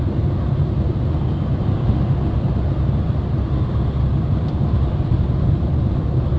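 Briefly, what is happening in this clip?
Steady low rumble of a vehicle's engine and tyres heard from inside the cabin while cruising at highway speed.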